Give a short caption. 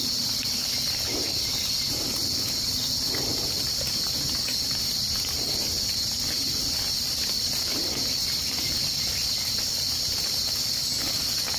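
Steady chorus of crickets and other insects.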